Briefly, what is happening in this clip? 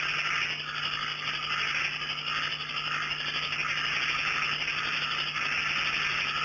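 Night chorus of small frogs and crickets calling together in a dense, unbroken trill, with a faint steady low hum underneath.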